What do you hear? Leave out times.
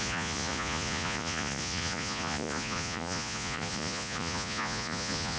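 Floured frog legs frying in foaming butter in a frying pan: a steady, dense sizzle and crackle as they cook gently.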